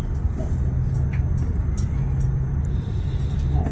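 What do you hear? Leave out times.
Passenger train running slowly, heard from inside the carriage.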